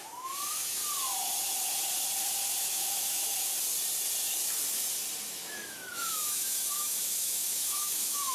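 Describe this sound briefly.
Mazak Integrex i-100 Bartac-S multi-task CNC lathe cutting a steel bar: a steady hiss, with a motor whine that glides up and down in pitch several times.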